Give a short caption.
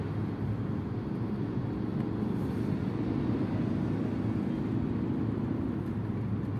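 Steady road noise and engine hum heard inside a Fiat Egea's cabin while driving on a highway, mostly low rumble from tyres and engine.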